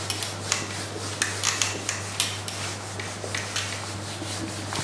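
Whiteboard being wiped clean in a series of short rubbing strokes, roughly two a second.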